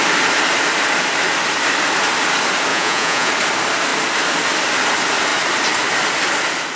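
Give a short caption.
Heavy rain pouring steadily, a dense even hiss.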